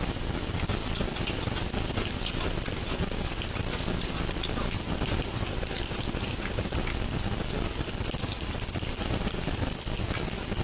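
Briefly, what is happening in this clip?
Pork belly sizzling on a round electric grill pan: a steady hiss with frequent little pops and crackles of spitting fat.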